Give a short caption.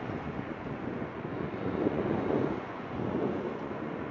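Airbus A319 jet engines spooling up to takeoff thrust.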